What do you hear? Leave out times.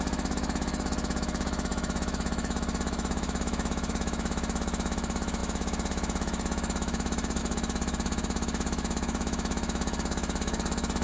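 Pescara free-piston air compressor running steadily with an even, rapid beat.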